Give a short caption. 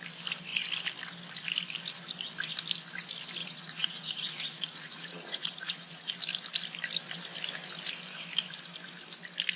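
Small pond waterfall trickling and splattering over a rock, heard close up, with a low steady hum underneath.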